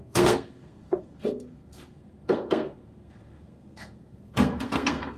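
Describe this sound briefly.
Clear plastic crisper drawers of an LG refrigerator being pulled out one after the other: a run of hard plastic knocks and rattles as each drawer comes off its runners.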